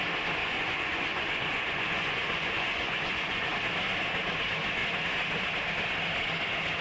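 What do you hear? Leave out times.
Reading & Northern 425, a Baldwin steam locomotive, passing at close range with its train: a steady, loud rushing noise.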